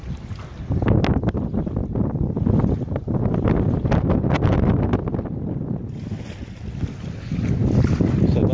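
Wind buffeting the microphone in uneven gusts, with water sloshing at the shore.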